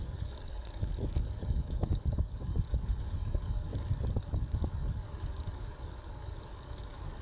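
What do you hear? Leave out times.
Wind buffeting the microphone of a camera on a road bike descending at speed: a steady low rumble, with faint clicks scattered through it.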